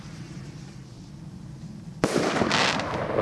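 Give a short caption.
Zeus Fireworks Luna Rockets, Category 2 firework rockets, fired one after another. Each goes up with a short falling whoosh.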